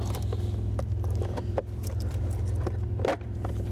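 Plastic steering column cover trim being handled and worked loose, with scattered clicks and knocks, the sharpest about three seconds in, over a steady low hum.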